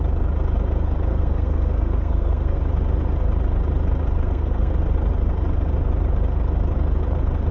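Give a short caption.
Steady low engine rumble of idling street traffic, unchanging throughout.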